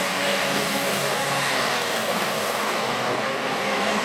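Small engines of mini motorbikes and karts running on an indoor track, a steady drone that holds at one level.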